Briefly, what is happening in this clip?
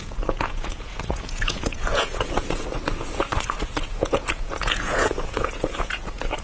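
Close-miked mouth sounds of biting and chewing sauce-coated meat on the bone: irregular bites and chews throughout, with occasional crunches.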